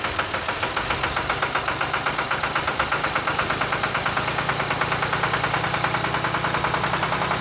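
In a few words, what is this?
tractor engine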